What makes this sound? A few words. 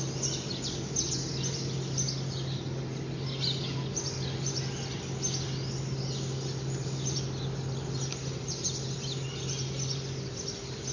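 birds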